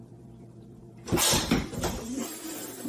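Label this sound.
cat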